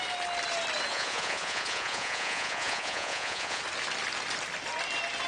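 Audience applauding, many hands clapping at once, with a few voices calling out over it.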